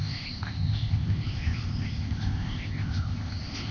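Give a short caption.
Calm outdoor ambience over water.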